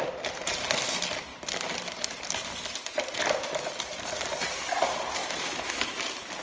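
Clear plastic packaging bag crinkling and crackling as hands handle it and pull a toy excavator and its sticker sheet out of it.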